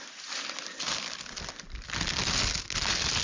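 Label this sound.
foil balloon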